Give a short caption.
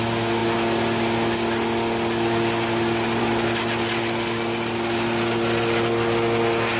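Belt-driven wood sawdust machine (wood crusher) running under load and grinding wood into sawdust. A loud steady hum and whine sits over a harsh rushing noise that dips briefly a few times.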